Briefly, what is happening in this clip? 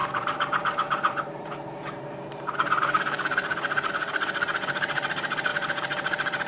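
A mesh strainer bag full of blended dragon fruit and pineapple pulp being squeezed and kneaded by hand, giving a scratchy rubbing sound with many quick irregular ticks.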